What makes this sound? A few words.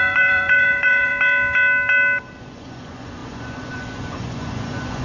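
crossing bell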